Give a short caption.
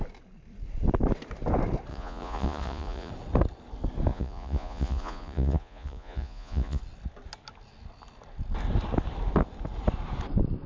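2021 Polygon Siskiu T7 full-suspension mountain bike descending a dirt and gravel trail: tyres rumbling over the ground, with frequent irregular knocks and rattles as it hits bumps.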